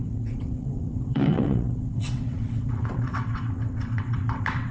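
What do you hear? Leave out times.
Workbench handling noise while a length of harness wire is measured out.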